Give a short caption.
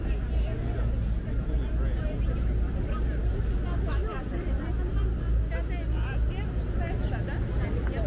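Busy city street sound: passersby talking among themselves over a steady low rumble of traffic.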